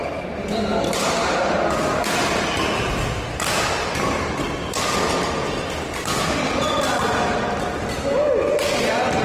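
Badminton rackets hitting a shuttlecock in a rally, sharp hits about every second and a half, ringing in a large sports hall, with voices in the background.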